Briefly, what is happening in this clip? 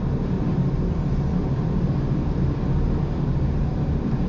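Gornergrat Bahn electric rack-railway train running steadily downhill, a continuous low rumble of wheels and drive on the track with a faint steady hum above it, heard from inside the passenger car.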